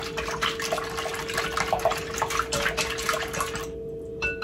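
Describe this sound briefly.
Eggs and milk being beaten in a mixing bowl.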